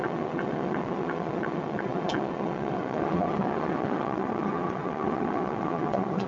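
Steady engine and road drone inside a semi-truck cab, with a turn-signal relay ticking about three times a second until it stops about two seconds in.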